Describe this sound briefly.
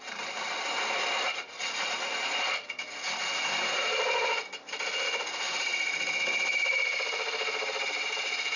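A turning tool cutting into a wooden yoyo blank spinning on a wood lathe: a steady scraping hiss with a high whine running through it, broken by several brief pauses as the tool comes off the wood.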